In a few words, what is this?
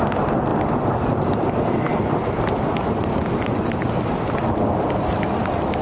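wind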